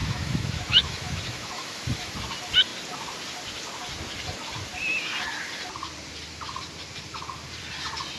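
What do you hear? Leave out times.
Birds calling.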